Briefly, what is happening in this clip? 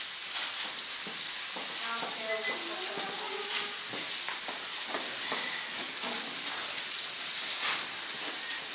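Steak sizzling as it pan-sears: a steady frying hiss, with a few sharp clinks of a utensil against the pan.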